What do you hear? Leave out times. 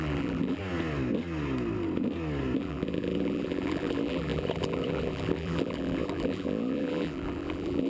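Dirt bike engine revving up and down over and over as the rider accelerates and shifts gears on a rough trail.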